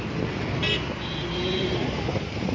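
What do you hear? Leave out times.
City road traffic heard from a moving motorcycle: engines running, with short vehicle horn toots.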